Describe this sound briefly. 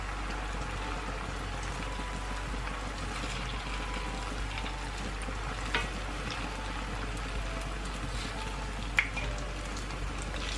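Pumpkin churros deep-frying in hot oil, a steady sizzle and bubbling. A few sharp clicks break through it.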